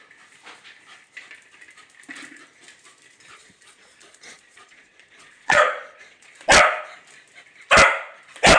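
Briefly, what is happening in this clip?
Corgi barking at a toy hamster.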